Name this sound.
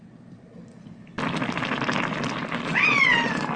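simmering pot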